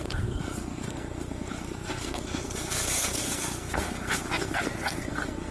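Dog noises as a dog chases and tackles a large rubber ball, with two sharp thumps about two seconds apart: the first as the ball is punched into the air about four seconds in, the second near the end as the ball is hit again.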